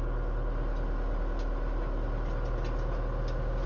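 Tracked excavator's diesel engine running steadily under load, heard from inside the cab as the machine crawls slowly up onto a trailer, with a deep hum and a few faint clicks.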